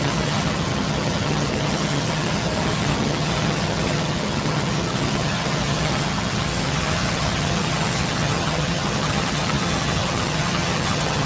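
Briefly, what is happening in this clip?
Steady, loud rushing noise spread evenly from low to high pitches, with no distinct events.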